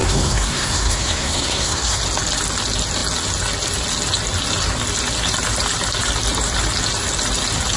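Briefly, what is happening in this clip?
Floured chicken pieces frying in olive oil with garlic.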